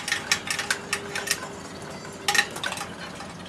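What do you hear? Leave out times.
Irregular metallic clicks, taps and clanks from hand tools and fittings being handled on a heat pump's outdoor unit, coming in loose clusters with quiet gaps between.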